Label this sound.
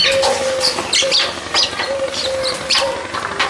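house sparrow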